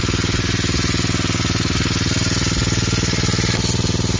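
Small General-brand four-stroke engine running steadily at a constant speed, driving the water pump of a shallot-field sprinkler. Two brief sharp clicks sound shortly before the end.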